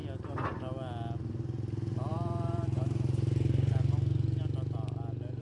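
A motorcycle engine passing nearby, its low hum growing louder to a peak about three and a half seconds in and then fading.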